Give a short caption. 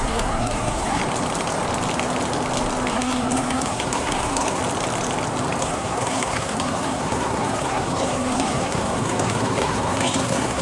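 Steady monsoon rain falling on trees and grass, an even hiss with fine scattered drop ticks.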